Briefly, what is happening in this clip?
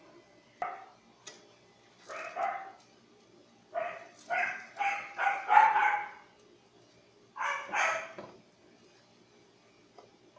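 A dog barking in short runs of a few barks.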